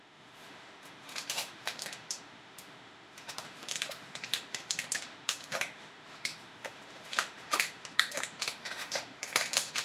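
Sealed foil pouch crinkling and crackling as hands pull it apart at the seal. After a quiet start, a dense run of sharp crinkles begins about one and a half seconds in and continues in quick clusters.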